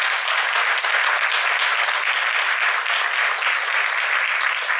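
Audience applauding: a dense patter of many hands clapping, beginning to thin out near the end.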